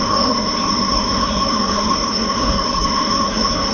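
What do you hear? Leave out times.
Doosan Puma 2600SY II CNC lathe's live milling spindle running steadily while a small ball end mill cuts a slot in a Teflon part, with the axes moving in simultaneous four-axis motion. It makes a constant high-pitched whine over a low machine hum.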